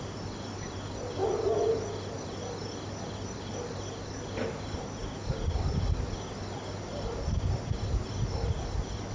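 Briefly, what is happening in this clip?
Night insects, cricket-like, chirping in a steady, evenly pulsing chorus.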